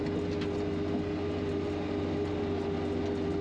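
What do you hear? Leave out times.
Front-mounted snowblower and the machine's engine running steadily under load while throwing snow, heard from inside the cab: a continuous even drone with a held steady tone.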